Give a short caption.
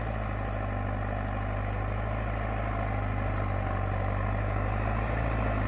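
Massey Ferguson 385 tractor's four-cylinder diesel engine running steadily under load while pulling a tine cultivator through dry soil.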